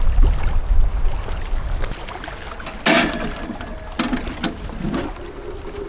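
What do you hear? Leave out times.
Scattered metal clanks and knocks from a homemade steel ammo-can wood stove being handled and set up, a few ringing briefly.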